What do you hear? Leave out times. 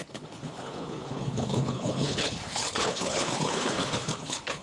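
Skateboard wheels rolling over pavement with a steady grinding rumble. Sharp clacks are heard here and there as the board is popped and lands.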